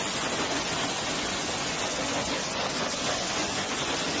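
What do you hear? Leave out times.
KM 60 cashew colour sorting machine running: a steady, even rushing hiss like rain.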